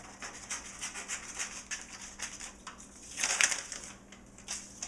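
Scissors snipping through printer paper, with the sheet rustling as it is handled; a louder rustle about three seconds in.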